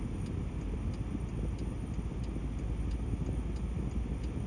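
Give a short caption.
Road noise inside a moving car: a steady low rumble of tyres and engine while driving on an expressway.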